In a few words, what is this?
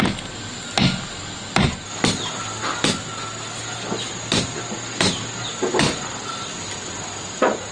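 chopping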